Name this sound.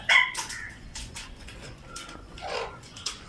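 animal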